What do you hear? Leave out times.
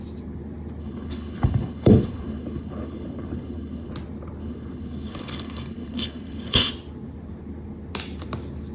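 Cardboard and paper handling as an Apple Pencil Pro box is opened: two stretches of tearing as the seal strips are pulled off, with small rustles and clicks of the box being turned. Three sharp knocks of the box against the table.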